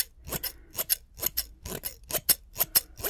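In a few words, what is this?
scissors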